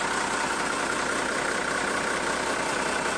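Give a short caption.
1990 M931A2 military 5-ton semi tractor's Cummins 6CTA8.3 turbo-diesel inline-six idling steadily.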